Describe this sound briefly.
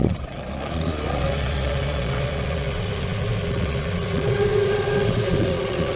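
Shibaura four-cylinder turbo diesel engine of a 2004 New Holland LS170 skid steer starting.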